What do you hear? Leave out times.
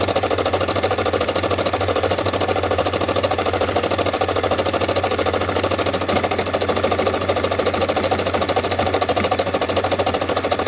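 Brother SE600 embroidery machine stitching steadily, its needle running in a fast, even stream of strokes while the embroidery arm moves the hoop.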